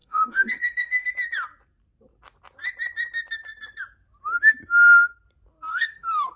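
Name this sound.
parakeet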